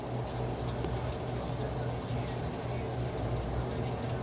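Broccoli and carrots sizzling in a wok over high heat: a steady hiss, over a low steady hum.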